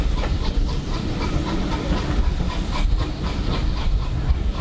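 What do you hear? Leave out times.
Steam-hauled heritage passenger train running along the track: a steady rumble with fast, even clatter from the wheels on the rails.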